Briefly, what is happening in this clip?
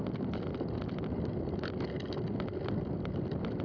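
Steady wind rush on the microphone of a camera riding on a mountain bike, with the knobbly tyres rolling over a rough, muddy dirt track and many small rattling clicks from the bike over bumps.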